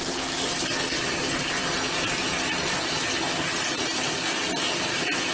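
Water running steadily out of the shower hose of a Mira Advance ATL electric shower while its bleed button is held down. The shower is being primed, flushing air out of the unit.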